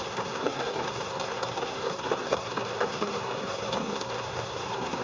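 Small electric motor of an egg-spinning decorator running with a steady whirr and light ticking.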